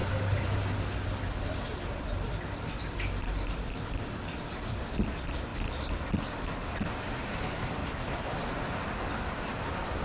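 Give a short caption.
Paintbrush dabbing wet decoupage glue onto paper scraps on a wooden board.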